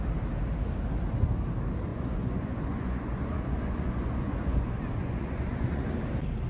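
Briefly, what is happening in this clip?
Steady city road traffic: cars and buses running past, with engine rumble and tyre noise.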